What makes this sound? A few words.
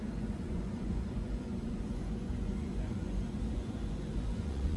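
vehicle engine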